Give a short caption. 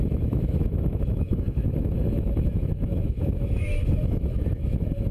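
Cabin noise of a 2013 Scion FR-S driven on track: its 2.0-litre flat-four engine running, mixed with road and wind noise, heard from inside the car.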